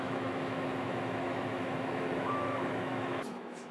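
Monport 40-watt CO2 laser cutter running a cutting pass on cardboard: a steady whirring hum from the machine, with a short higher whine about two and a half seconds in. It cuts off suddenly shortly before the end.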